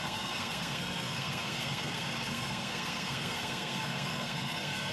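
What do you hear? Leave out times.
Mondial food processor running, its blade grinding cooked heart meat.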